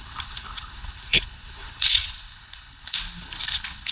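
Small plastic and metal clicks from a car seat-adjustment switch being prised apart, with one sharp snap about two seconds in and a quick run of clicks a second later.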